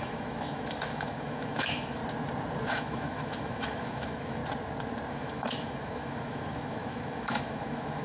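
Fluffy slime with crunch beads being squeezed and pressed by hand, giving a few sharp pops and small crackles over a faint steady hiss.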